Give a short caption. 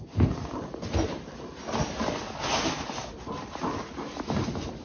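Rustling and crumpling of a packed luggage duffel bag as gear is stuffed into it and pressed down by hand, with irregular bumps.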